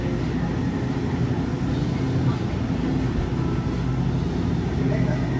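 Convenience-store room tone: a steady low hum with faint background chatter.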